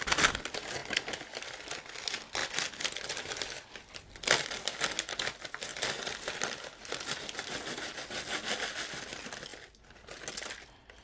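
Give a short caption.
Plastic food packaging being handled, crinkling and rustling with many sharp crackles.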